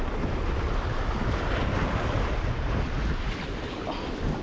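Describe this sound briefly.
Steady wind buffeting the microphone over the wash of the sea.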